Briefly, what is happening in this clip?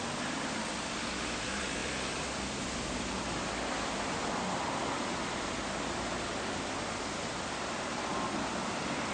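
Steady noise of city road traffic, cars and vans driving past.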